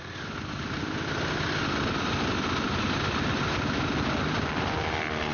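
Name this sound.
motorcycle engine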